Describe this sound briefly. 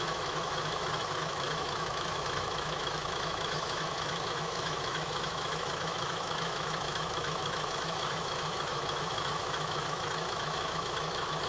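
Two-car Kominato Railway KiHa 200 diesel railcar train pulling in.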